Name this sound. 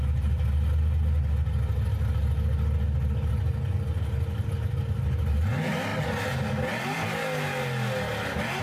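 car engine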